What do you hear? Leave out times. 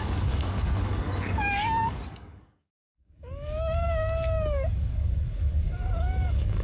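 Cats meowing.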